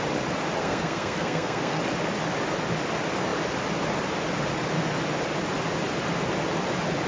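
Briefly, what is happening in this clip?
Water rushing steadily down a small rocky cascade in a stream, a constant, even noise of white water pouring over boulders.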